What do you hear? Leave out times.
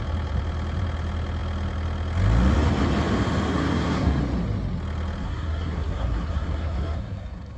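2007 Volvo BL70B backhoe loader's diesel engine running as the backhoe arm is worked, with a steady whine that wavers over the engine note.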